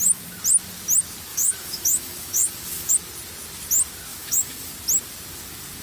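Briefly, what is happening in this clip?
Yellow-vented bulbul nestlings begging.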